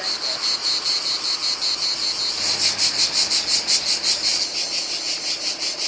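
Cicadas singing in a chorus, a high buzz with a fast even pulsing, which cuts in suddenly a moment after the start.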